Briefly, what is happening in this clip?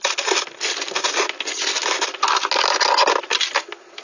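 Crinkly material being handled close by.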